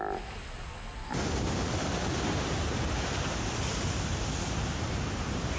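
A brief pitched sound at the very start, then, about a second in, a steady rushing noise of heavy ocean surf and wind on the microphone, strongest in the low rumble; a tiny faint chirp near the end.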